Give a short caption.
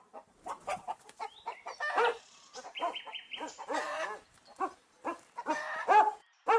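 A rooster clucking and squawking in alarm.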